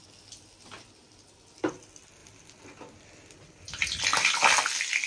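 Egg fritters frying in hot oil in a steel kadai, with a few light clicks at first. About four seconds in, a spatula works the fritters and a loud burst of sizzling starts.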